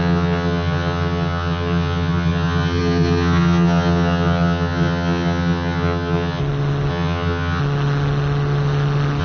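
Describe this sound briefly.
ParkZone Radian's Firepower 10 brushless electric motor spinning the propeller, a steady hum heard from a camera on the airframe with rushing air.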